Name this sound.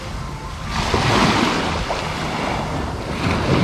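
ocean waves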